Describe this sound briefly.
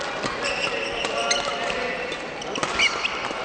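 Badminton doubles rally in a large sports hall: sharp racket strikes on the shuttlecock and shoes squeaking on the court floor, over a background of voices.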